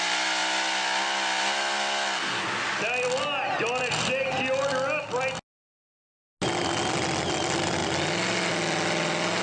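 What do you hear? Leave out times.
Big-inch pulling-truck engines at full throttle during truck-pull runs.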